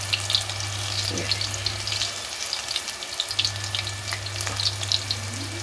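Spinach pakoras (gram-flour batter fritters) deep-frying in hot oil in a kadhai: steady sizzling thick with small crackles and pops.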